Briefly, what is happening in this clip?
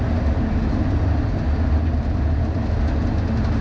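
Steady low rumble of a moving truck's road and wind noise, picked up by a camera mounted high on the truck's roof.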